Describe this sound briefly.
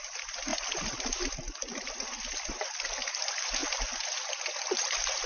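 Paddle wheels of a pedal-powered amphibious recumbent churning through lake water: makeshift flat paddles on bicycle wheels slapping and splashing in a steady rush of spray.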